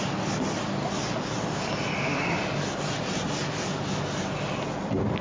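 Whiteboard eraser wiping marker drawings off a whiteboard: a faint, steady rubbing, with a brief louder thud near the end.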